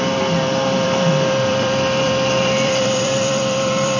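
Langmuir Systems MR-1 CNC mill slotting CPM 154 stainless steel with a 4 mm four-flute end mill at 8,000 rpm: a steady cutting whine with one clear high tone over a constant hiss.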